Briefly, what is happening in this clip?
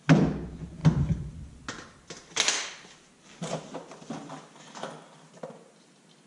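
Cordless drill driving two-and-a-half-inch drywall screws through stacked hockey pucks into a broken hockey stick.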